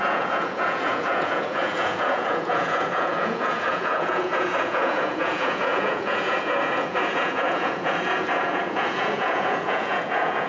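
Garden-scale model steam locomotive running along its track, its sound unit giving rapid, regular steam chuffs with hiss over the rolling clatter of the train.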